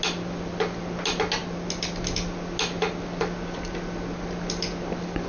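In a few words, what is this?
mouse clicks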